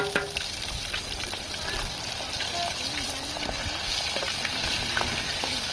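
Battered snails deep-frying in hot oil in a steel pan, a steady sizzle full of small crackles, while a slotted steel ladle stirs them through the oil.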